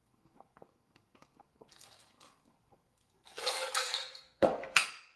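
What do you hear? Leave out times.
A glass of ice water being drunk, with faint gulping and small clicks of swallowing.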